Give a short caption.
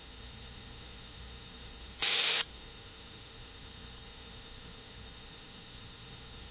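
Cockpit audio feed carrying a steady hiss with a thin, high-pitched electrical whine, the engine barely coming through.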